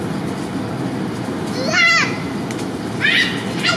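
Long-tailed macaque calling: one loud, pitched call that rises and falls about two seconds in, then two shorter calls near the end.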